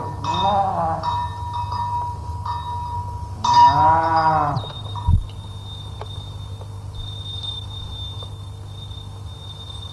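Two long, low calls that rise and then fall in pitch, the second louder, over a steady high tone. A single dull thud follows about five seconds in, then only a faint steady high whine.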